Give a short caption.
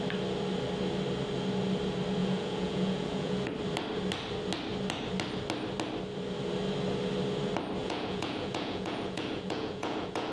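Wooden mallet tapping bowtie (butterfly key) inlays into their glued mortises in a walnut slab.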